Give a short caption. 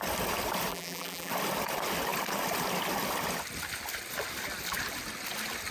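Shallow mountain stream running over stones, a steady rush of water.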